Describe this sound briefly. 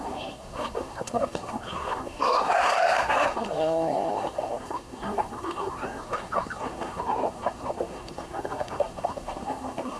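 A flock of backyard chickens clucking continuously as they forage.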